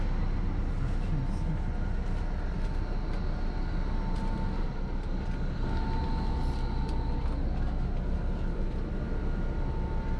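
Steady rumble of a double-decker coach bus's engine running, heard from inside the upper-deck cabin, with a faint high whine that comes and goes.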